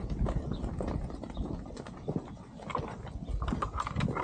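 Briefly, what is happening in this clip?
A mob of ewes moving through sheep yards: many small hooves knocking irregularly on dirt and stones, a continuous scattered clatter.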